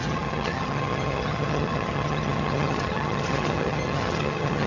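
Automated side-loader garbage truck running steadily, with a faint high tone, as its hydraulic arm grabs a wheeled trash cart and lifts it to empty.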